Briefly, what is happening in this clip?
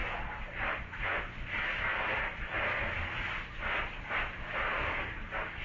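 Hand-held bathtub shower spraying water onto a glossy nylon down jacket and jeans.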